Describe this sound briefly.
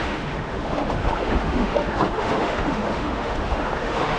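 Small lake waves lapping and splashing against a rocky shoreline.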